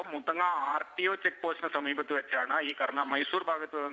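A news reader's voice-over speaking continuously in Malayalam, sounding thin with the highs cut off.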